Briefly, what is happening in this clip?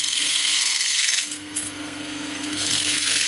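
Belt-driven wood lathe running with a steady hum while a hand-held chisel cuts the spinning rosewood blank, a high scraping hiss.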